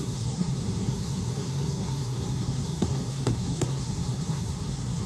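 An engine idling steadily, a low even hum, with three short sharp clicks about three to four seconds in.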